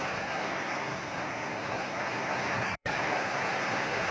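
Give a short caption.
Steady rain falling on leafy plants, an even wash of sound.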